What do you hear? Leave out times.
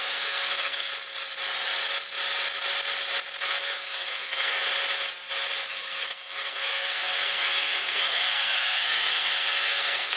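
Angle grinder dressing down fresh weld built up on a broken gear tooth, the disc grinding continuously on the metal.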